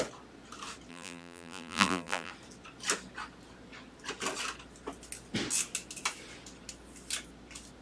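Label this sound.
card handling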